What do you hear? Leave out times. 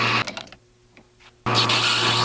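Metal lathe running while drilling and turning a part of aluminum bronze: a steady motor hum with the noise of the tool cutting.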